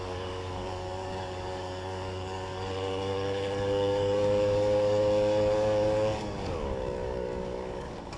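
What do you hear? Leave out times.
Jawa 555 moped's 50 cc two-stroke single-cylinder engine running under way.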